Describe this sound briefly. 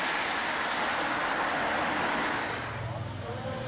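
A road-race bunch and its following team cars go by in a dense, steady rush of tyre and engine noise, mixed with voices.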